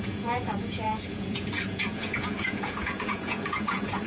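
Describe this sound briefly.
Food frying in hot oil in a pan on a small gas burner.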